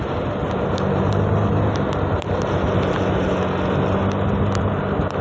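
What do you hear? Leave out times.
Honda Vario 125 scooter's single-cylinder engine running on the move, its note dropping away and coming back a few times as the throttle changes, over steady wind and road rush. Scattered sharp clicks.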